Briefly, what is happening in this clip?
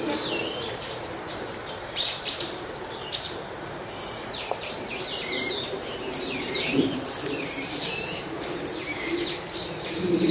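Several small birds chirping and calling in quick, overlapping high notes.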